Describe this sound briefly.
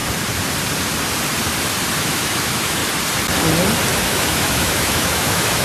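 Shiraito Falls, a broad curtain of many thin streams of spring water falling from a rock face into a pool, rushing steadily. It grows slowly louder.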